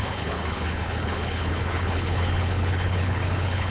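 A steady low engine hum, like a vehicle idling, under an even wide hiss.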